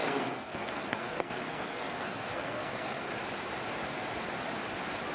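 Steady, fairly heavy rain falling.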